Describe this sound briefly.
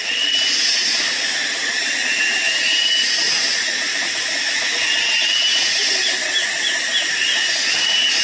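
Outdoor natural ambience picked up by the camera's built-in microphone.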